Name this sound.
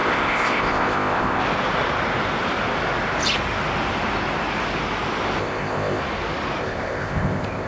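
ambient noise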